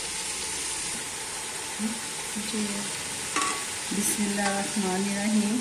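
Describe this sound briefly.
Chicken pieces sizzling as they fry in a metal pot: a steady hiss, broken now and then by short scrapes of a spoon stirring against the pot.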